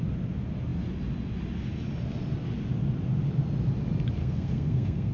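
Steady low rumble of background ambience in a film soundtrack's pause between lines, with a faint click about four and a half seconds in.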